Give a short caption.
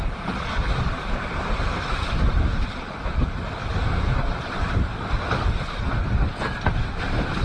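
Wind buffeting the microphone in a gusty low rumble over the steady rush of water along the hull of a sailboat under way.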